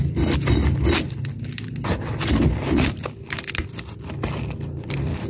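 Scraping and clattering of wood and loose debris being handled in a tight crevice, with sharp knocks about a second in and again about three seconds in, over a low steady hum.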